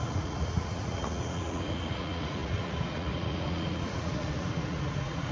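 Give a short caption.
Steady mechanical drone of distant industrial plant machinery, an even rushing noise with faint steady hums underneath.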